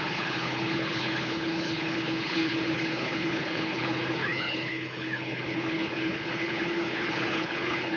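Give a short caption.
Aircraft engines running close by.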